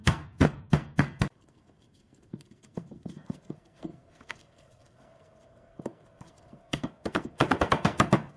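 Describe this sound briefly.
Mallet knocking pine slats into slotted rails.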